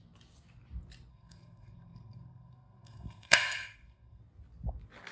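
A disposable diaper being fastened: a sharp rip as a tape tab is pulled free about halfway through, and a longer rustling rip near the end, over faint clicks of handling.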